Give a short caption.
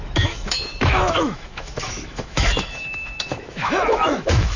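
Sabre duel.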